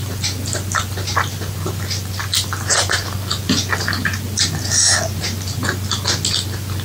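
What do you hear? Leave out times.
Close-up eating sounds: soft chewing with many small, irregular mouth clicks and smacks from a person eating rice and fish curry by hand, over a steady low hum.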